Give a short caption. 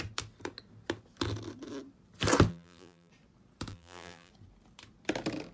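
Slime being squeezed, poked and pressed by fingers, giving sharp sticky pops and clicks at irregular intervals.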